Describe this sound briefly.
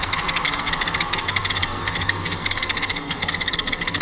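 Dense, very rapid clicking and buzzing noise over a steady low hum.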